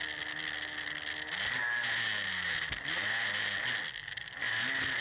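Jet ski engine running at speed, its revs rising and falling repeatedly as the craft rides over wake and chop, over the hiss of rushing water and spray. It eases off briefly about four seconds in, then picks straight back up.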